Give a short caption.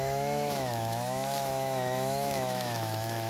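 Modified petrol brush cutter running under load as it cuts tall grass, its engine pitch wavering up and down with the throttle.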